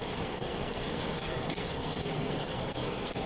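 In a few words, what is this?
clicking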